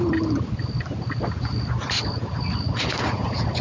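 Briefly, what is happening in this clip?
Sur-Ron X electric dirt bike's motor whining.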